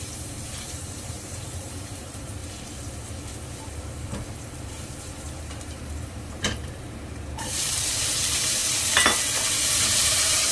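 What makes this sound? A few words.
frying food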